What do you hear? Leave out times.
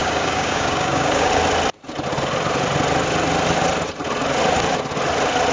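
Domestic sewing machine running at a steady speed while free-motion quilting through layered fabric and batting.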